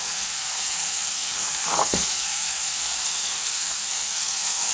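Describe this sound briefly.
Strawberry wine must fizzing in very active fermentation: a steady fine hiss of many tiny bubbles popping in the foam.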